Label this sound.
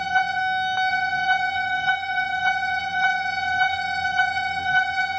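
crossing bell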